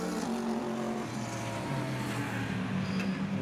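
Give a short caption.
Race car engines running at speed on a circuit, several at once, their pitch rising and falling as they accelerate and change gear.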